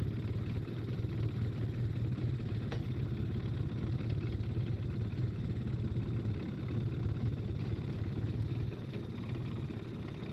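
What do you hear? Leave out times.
Outboard motor running steadily at trolling speed, a low rumble that swells and dips in loudness.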